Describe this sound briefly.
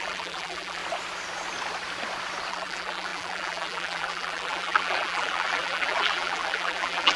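Shallow creek water running over rocks, a steady rushing babble.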